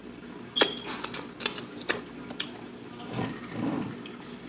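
A quick run of sharp clicks and taps from about one to nearly three seconds in, like small objects knocking at a dinner table, then soft sipping and swallowing from a glass of drink.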